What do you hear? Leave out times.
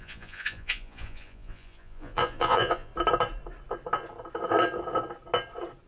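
Metal clinking and scraping at the washing machine's drive hub as a nut and washer are threaded onto the shaft by hand.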